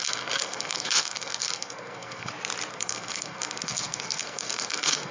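Metallic foil Pokémon booster pack being torn open and crinkled: a quick run of sharp crackles that thins out about one and a half seconds in, with one loud crinkle near the end as the cards are pulled out.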